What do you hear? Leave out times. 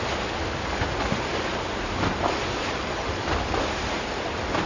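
Archimedes screw hydro turbine turning, its flights carrying water down and releasing it in a steady churning rush, with small splashes and slaps throughout.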